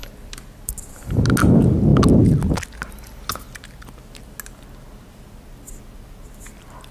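Close-up eating noises from a spoonful of tobiko (flying fish roe): a spell of rustling and scraping about a second in, then scattered small clicks from the mouth as the roe is eaten.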